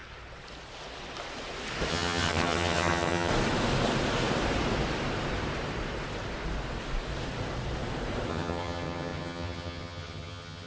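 Small waves breaking and washing up a beach: one wave comes in about one and a half seconds in and its wash slowly dies away.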